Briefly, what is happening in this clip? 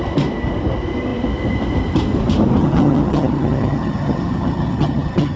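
Southern Class 377 Electrostar electric multiple unit pulling away, its traction motors giving a whine that rises in pitch as it accelerates, over a steady rumble.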